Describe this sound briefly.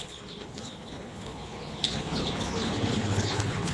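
Birds chirping in the background: many short, high chirps repeated all through.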